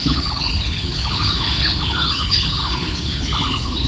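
Birds chirping and calling in quick repeated series, over a steady low background rumble.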